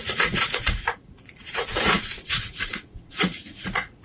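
Kitchen knife slicing an onion thinly on a wooden cutting board: a run of crisp cutting strokes in several quick bunches, with short pauses between them.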